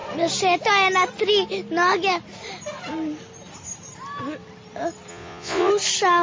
Zemun, (Children's poem) Belgrade - Decija pesmica (Childern's poem)